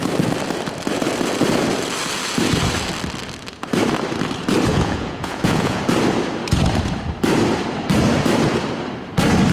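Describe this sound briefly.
Aerial fireworks display: a continuous crackle of bursting shells and stars.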